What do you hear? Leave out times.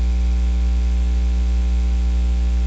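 Steady electrical hum and buzz with a faint hiss, unchanging, as from mains hum on an idle audio line.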